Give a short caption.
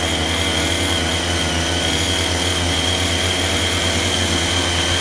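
Small engines of two foldable walk-behind cultivators running under load as their rotary tines churn soil.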